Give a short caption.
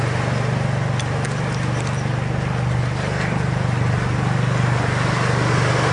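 A steady low motor hum runs under a rushing noise that swells and fades.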